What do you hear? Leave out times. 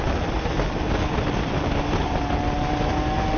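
Shifter kart's stock motocross Honda two-stroke engine running at racing speed, its pitch climbing again and again as it accelerates and dropping between the climbs.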